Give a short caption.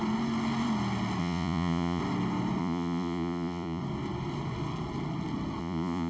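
Off-road race truck engines running and revving on a dirt short course, their pitch rising and falling as the trucks accelerate and ease off through the corners.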